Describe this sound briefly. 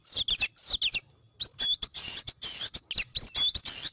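Caged oriental magpie-robin (kacer) singing loudly and without letting up: a fast, varied stream of high whistles, sliding notes and trills with only brief pauses.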